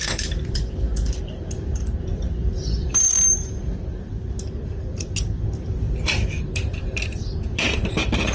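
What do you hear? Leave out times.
Hand tools and small metal parts clinking and clicking irregularly during ignition coil work, over a faint steady hum.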